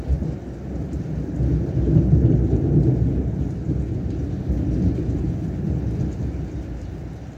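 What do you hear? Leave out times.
Thunder over heavy rain.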